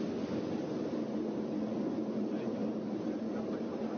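Loud, steady cockpit noise of an airliner landing in a heavy rainstorm: the aircraft's engine and airflow noise mixed with rain on the windscreen, with no breaks.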